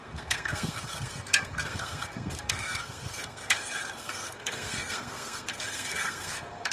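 A metal spoon stirring a large aluminium pot of cold milk with ice chunks, scraping and clinking against the pot in quick, irregular strokes.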